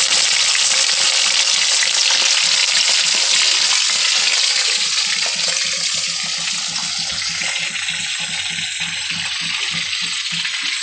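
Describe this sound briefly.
Whole fish sizzling in hot oil in a wok, a dense hiss full of small crackles and spits.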